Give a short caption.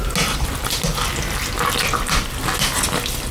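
Metal tongs clicking and scraping in a slow cooker's crock while lifting a cooked chuck roast out of its gravy, with wet squelching of the meat and juices. Scattered sharp clicks.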